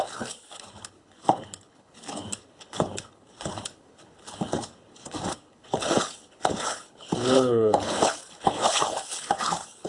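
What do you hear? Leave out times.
Immersion blender pulsed in short, irregular bursts, chopping strawberries in a glass bowl.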